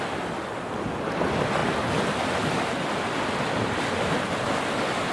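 Small waves washing up on a sandy beach: a steady rush of surf.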